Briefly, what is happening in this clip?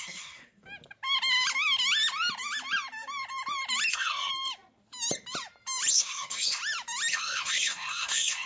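A dog chewing a squeaky tennis-ball toy, squeezing out quick high squeaks over and over.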